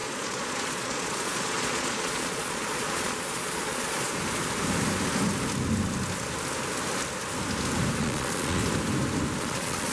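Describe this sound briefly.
Very heavy rain falling hard and steadily.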